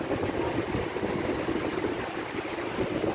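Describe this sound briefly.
Fast, strong-flowing mountain river rushing over rocks, a steady roar of white water.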